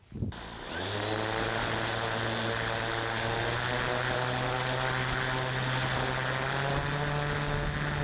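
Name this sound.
quadcopter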